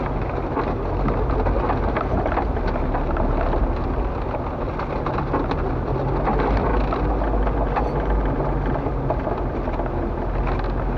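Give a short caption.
Off-road vehicle crawling along a wet dirt trail.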